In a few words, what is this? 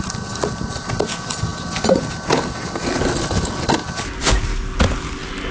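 knocks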